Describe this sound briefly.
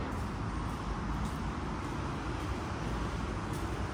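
Steady outdoor urban background noise: a constant low rumble with no distinct events, in the manner of distant road traffic.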